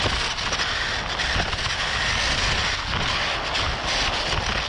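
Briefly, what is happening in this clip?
Onboard sound of a radio-controlled car driving over rough, gravelly pavement: a steady rumble and hiss of wheels and chassis.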